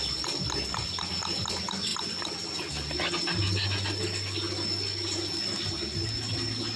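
Dog panting rapidly, about six short breaths a second, fading out about two and a half seconds in.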